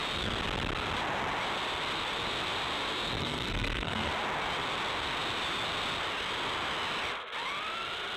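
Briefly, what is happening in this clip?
Brushless electric motor of a Kyosho Inferno GT RC car (Novak HV Pro 5.5) whining as the car drives, heard from a camera mounted on the chassis over loud, distorted rattle and tyre noise.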